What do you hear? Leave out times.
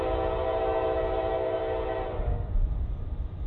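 Norfolk Southern freight diesel locomotive's multi-chime air horn.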